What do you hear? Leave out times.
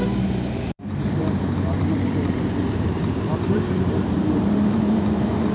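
Car engines idling close by, a steady low hum, with low, indistinct talk.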